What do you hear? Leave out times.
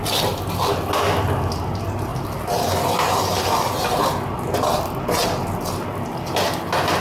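Metal spoon stirring and scraping a thick gram-flour, sugar and ghee mixture in a metal kadai, with irregular clinks of the spoon against the pan.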